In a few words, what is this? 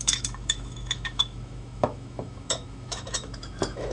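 spoon stirring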